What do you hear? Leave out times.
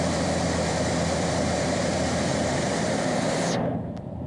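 Cabin noise of a DHC-6-300 Twin Otter climbing out after take-off: its two Pratt & Whitney PT6A turboprop engines and propellers give a steady loud drone with a low hum.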